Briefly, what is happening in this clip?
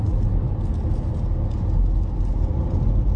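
Road noise inside the cabin of a car driving on a wet highway: a steady low rumble from the tyres and engine, with a few faint ticks now and then.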